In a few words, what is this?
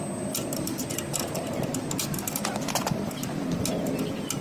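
allen key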